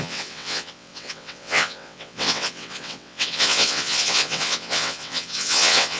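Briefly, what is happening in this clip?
Plastic card sleeves rustling and crinkling as a trading card is fetched and slid into a sleeve.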